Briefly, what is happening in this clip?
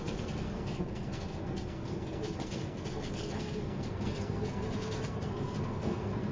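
A 2012 NABI 416.15 transit bus heard from its back seats while under way: the rear diesel engine drones steadily.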